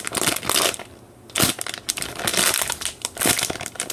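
Clear plastic packaging bag crinkling in fits and starts as fingers squeeze the foam squishy toy sealed inside it, with a short lull about a second in.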